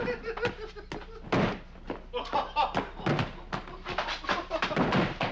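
A man's voice laughing, mixed with repeated thunks and knocks and a heavy wooden door banging.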